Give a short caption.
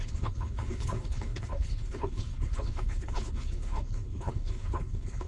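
A litter of newborn puppies suckling at their mother: many small wet sucking clicks and brief faint squeaks, over a steady low hum.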